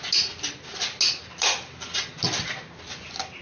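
A raw egg tapped sharply against a mixing bowl about five times in the first two and a half seconds to crack it, followed by fainter small crackles as the shell is pulled open.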